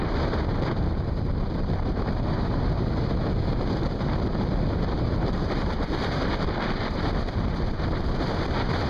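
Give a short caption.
Steady wind rush on the microphone of a camera moving at road speed, over the vehicle's running and road noise.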